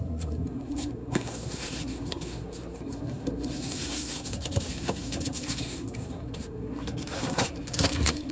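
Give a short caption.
Paper rustling and crinkling in irregular bursts as sheets of craft paper are handled and pressed down onto a small handmade notebook.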